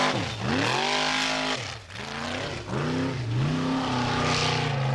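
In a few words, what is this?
race car engine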